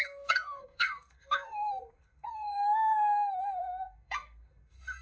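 A dog howling: a few short yips that fall in pitch, then one long wavering howl about halfway through, then two more short yips near the end.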